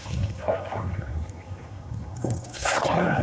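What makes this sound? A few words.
paddling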